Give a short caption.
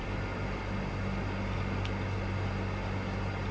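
Steady low hum of room noise, with a few faint light clicks as a black leather bracelet with silver metal hardware is handled and buckled onto a wrist.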